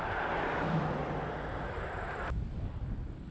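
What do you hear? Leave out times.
Wind rushing over the microphone and road noise from a bicycle being ridden.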